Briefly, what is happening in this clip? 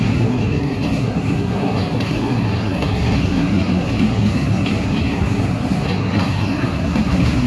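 Freight cars (centerbeam lumber cars and covered hoppers) rolling past: a steady rumble and clatter of steel wheels on the rails.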